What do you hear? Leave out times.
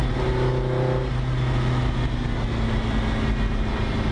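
Porsche four-cam racing engine pulling hard.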